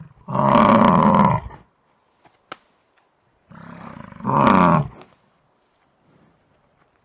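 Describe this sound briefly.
American bison bellowing.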